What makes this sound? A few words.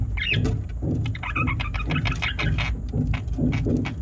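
budgie chick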